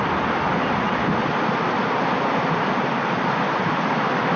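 Steady road-traffic noise, an even rumble and hiss with no distinct events.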